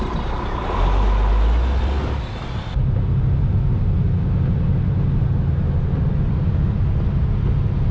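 Steady road noise and engine drone heard from inside a moving car on a wet highway. About two and a half seconds in, the sound changes abruptly to a lower, steadier hum with less hiss.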